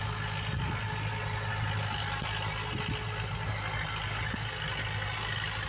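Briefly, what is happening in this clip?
Fiat 640 tractor's diesel engine running steadily while pulling a laser land leveler through dry soil, with a few scattered knocks and thumps.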